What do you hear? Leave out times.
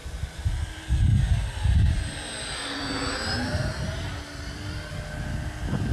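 Small RC pattern plane's motor and propeller whining as it flies past low and close.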